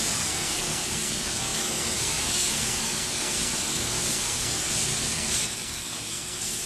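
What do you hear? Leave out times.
Astro Euro HE gravity-feed paint spray gun hissing steadily as it sprays blue basecoat onto a truck's body panels, with a steady low hum underneath.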